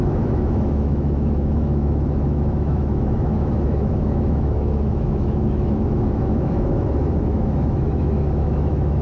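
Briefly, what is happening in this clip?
Single-engine light aircraft's piston engine and propeller running at takeoff power, heard inside the cockpit through the takeoff roll, liftoff and climb.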